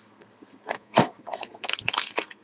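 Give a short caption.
A sealed box of trading cards being torn open and its packs unwrapped by hand: irregular tearing, crinkling wrapper and short clicks as card holders and cards are handled, in uneven spurts.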